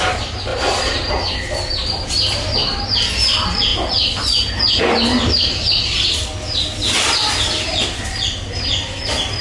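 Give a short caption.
Birds chirping in a quick, steady run of short, high, falling notes, with a few sharp knocks in between.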